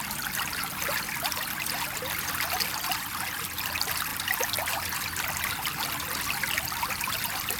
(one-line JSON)
{"title": "Rue du Moulin, Linkebeek, Belgique - Small river - ruisseau", "date": "2022-03-26 10:16:00", "description": "Tech Note : Ambeo Smart Headset AB position.", "latitude": "50.78", "longitude": "4.33", "altitude": "54", "timezone": "Europe/Brussels"}